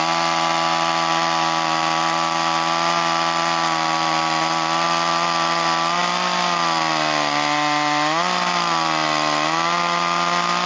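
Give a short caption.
Chainsaw running at full speed as it cuts through a branch, its pitch sagging and recovering with the load.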